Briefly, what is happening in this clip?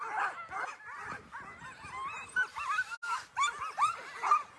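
A chorus of many Alaskan husky sled dogs barking, yipping and whining without pause: the excited clamour of a team harnessed at a race start, eager to run.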